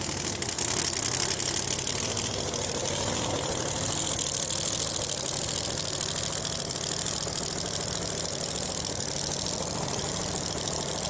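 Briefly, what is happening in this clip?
Supercharged V8 drag-race engine of a radial-tire Corvette idling, loud and steady.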